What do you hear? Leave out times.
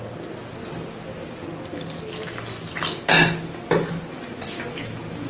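A few sharp clinks of a utensil against a mixing bowl.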